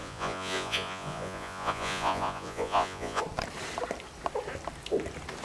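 Week-old Australian Kelpie puppies grunting and squeaking as they nurse, in many short calls, mixed with snuffling and licking from the mother nosing them and scattered small clicks.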